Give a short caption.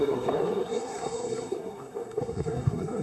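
Underwater recording of scuba divers' regulators, with exhaled bubbles gurgling and crackling.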